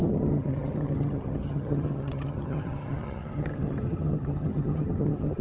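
Wind buffeting the microphone: a loud, low rumble that rises and falls unevenly.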